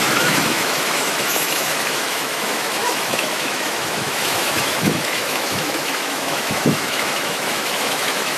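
Steady rush of running water, with three short low thumps in the second half.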